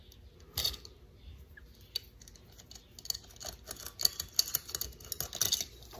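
Screwdriver blade scraping and clicking in the pilot-jet well of a 28 mm Mikuni carburetor as the pilot jet is unscrewed. Faint, irregular small clicks and scrapes, sparse at first and busier from about three seconds in.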